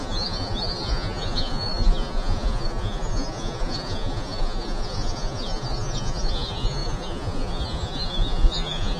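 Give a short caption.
Small songbirds chirping and trilling almost continuously, with short high notes.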